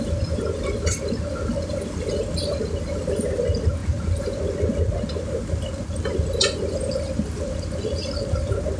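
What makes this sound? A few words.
water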